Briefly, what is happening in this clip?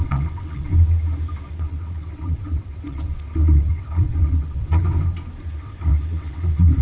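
Water slapping against the hull of a small aluminium boat rocking on a chop.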